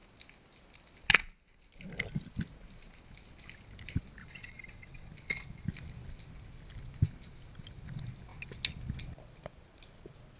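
Speargun fired underwater, heard through the camera's waterproof housing: one sharp, loud crack about a second in. It is followed by scattered small clicks and knocks over a low water rumble, from the gun, the shooting line and the struggling speared fish.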